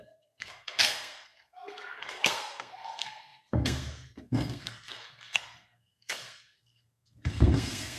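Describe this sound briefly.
A fist pounding a table covered in torn colouring-page scraps, with several heavy thumps. Between the thumps come short bursts of paper rustling and tearing.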